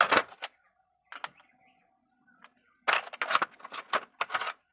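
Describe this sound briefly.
Hand tools clinking and knocking against metal at a truck's front wheel hub.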